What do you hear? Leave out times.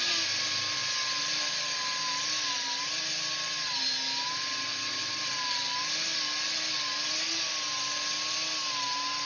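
Wood lathe running with a turning tool cutting the spinning wood: a high scraping hiss over a motor tone that wavers in pitch as the cut bites.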